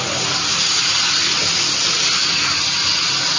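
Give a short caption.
Handheld shower head spraying water onto hair over a bathtub: a steady hiss of running water as the hair is rinsed.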